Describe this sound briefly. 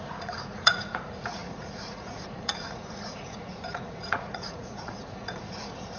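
Metal wire whisk stirring dry flour in a ceramic bowl: a scratchy, swishing rustle with a few sharp clinks of the wires against the bowl.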